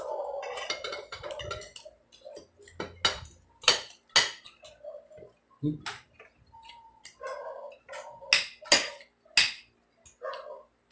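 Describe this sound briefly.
Metal spoons and forks clinking and scraping on ceramic dinner plates while people eat, with many sharp clinks throughout. Quieter eating sounds run between the clinks.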